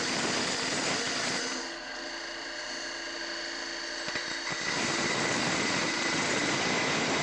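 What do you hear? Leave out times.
Wood lathe running, with a hand-held turning tool cutting into a spinning wooden rolling-pin blank as sizing cuts are taken down to marked diameters.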